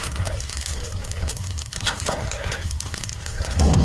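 Wood fire crackling and popping in a wood-burning sauna stove's firebox as logs are pushed in, over a steady low rumble. Just before the end the metal firebox door swings shut with a louder clunk.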